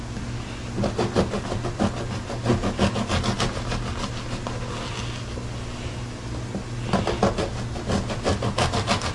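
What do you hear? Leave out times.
Bread knife sawing slices off a crusty loaf on a wooden cutting board: several bouts of quick rasping strokes as the blade cuts through the crust and touches the board.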